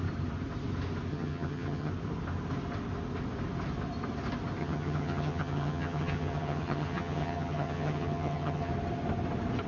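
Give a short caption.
Escalator running: a steady mechanical hum with a thin steady whine and light clicking.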